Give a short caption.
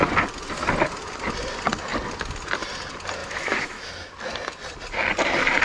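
2021 Giant Reign Advanced Pro 29 mountain bike riding down a rocky trail: tyres crunching over rock and dirt, with the bike knocking and rattling over bumps.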